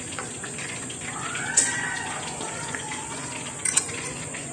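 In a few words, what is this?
frying oil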